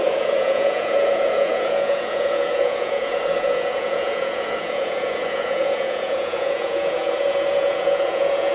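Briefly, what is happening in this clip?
Handheld hair dryer running steadily, a constant rushing hum with a thin whine, blow-drying a beard. It swells and dips a little in loudness as it is moved around.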